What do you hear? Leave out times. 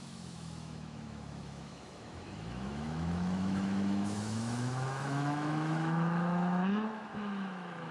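Mercedes-Benz C400's twin-turbo V6 free-revving at standstill through an Fi Exhaust valved exhaust: a series of short throttle blips, each rising and falling in pitch, with the exhaust valves closed.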